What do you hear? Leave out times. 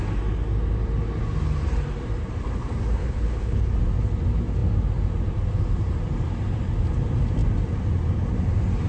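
A car's engine and tyre road noise heard from inside the cabin while driving: a steady low rumble.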